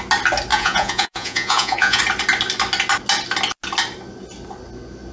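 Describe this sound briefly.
A metal utensil clinking quickly and irregularly against a drinking glass while stirring cornstarch into water for a slurry.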